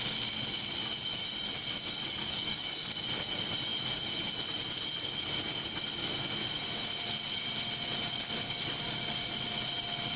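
Factory machinery running steadily, a constant mechanical rumble with several high-pitched whining tones over it; a lower steady tone joins about two-thirds of the way through.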